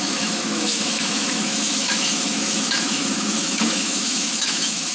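Top sirloin steak sizzling in hot browned butter with rosemary while a spoon bastes it with the pan juices, the spoon clicking against the pan about once a second.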